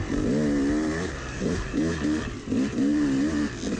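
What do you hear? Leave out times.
Yamaha YZ250 two-stroke dirt bike engine heard from on board, revving up and down again and again as the rider works the throttle on a tight trail, with brief drops where he rolls off.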